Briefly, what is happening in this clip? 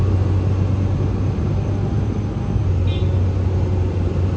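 CAT D6R XL bulldozer's diesel engine running steadily under load.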